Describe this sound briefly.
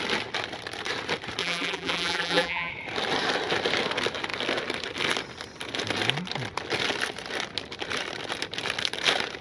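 Plastic Parle-G biscuit packets crinkling and rustling as they are handled and torn open, with many small crackles.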